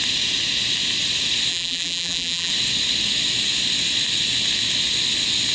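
TIG welding arc burning steadily on mill-scaled cold-rolled steel as ER70S-6 filler rod is fed into the puddle: an even, high-pitched hiss that holds at one level.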